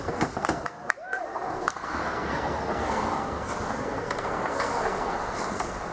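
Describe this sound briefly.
Indoor ice rink during a hockey game: indistinct voices of players and onlookers echoing in the hall.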